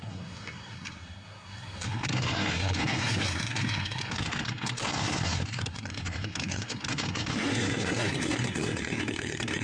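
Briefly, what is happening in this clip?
Supermarine Spitfire's Rolls-Royce Merlin V12 starting up.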